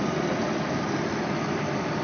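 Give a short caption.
Steady low background noise, even throughout, with no distinct events.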